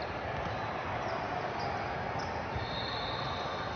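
A basketball bouncing on a hardwood gym floor during a game, over a steady din of players and spectators echoing around a large hall. A high steady squeal comes in near the end.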